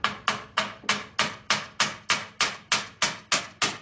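Hammer driving nails into a pine board in a fast, even run of blows, about three a second, each with a short ring.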